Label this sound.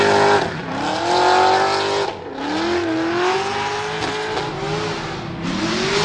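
drift car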